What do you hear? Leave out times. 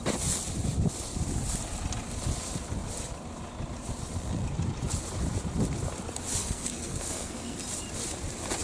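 A farm tractor's engine running steadily as it creeps forward with a hay bale lifted high on its front loader.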